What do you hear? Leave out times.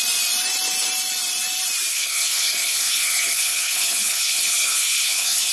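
Angle grinder with a sanding disc running against aluminium housing parts, a steady high whine with hiss.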